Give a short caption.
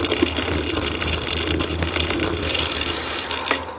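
Wheels rolling over a rough, muddy, leaf-covered path, with a steady rumble and frequent small rattles and knocks, under constant motorway traffic noise.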